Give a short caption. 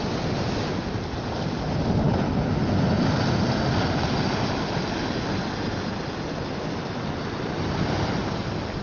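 Small Baltic Sea waves breaking and washing up a sandy shore.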